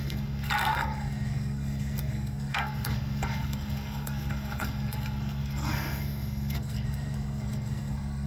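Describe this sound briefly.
An engine running steadily as a low, even hum, with a few short clicks and taps of metal being handled.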